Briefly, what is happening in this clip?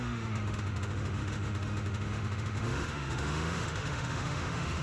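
Two-stroke twin engine of a 1997 Yamaha Phaser II snowmobile running on its stand.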